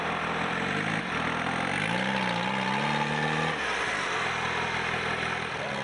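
Engine of a lifted off-road 4x4 revving under load as it crawls over a steep bank: the revs rise about half a second in, hold and waver, drop back about halfway through, and rise again near the end.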